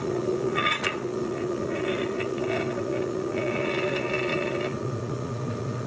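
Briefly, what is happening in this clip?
Drill press running with a small twist bit cutting into metal flat bar: a steady motor hum.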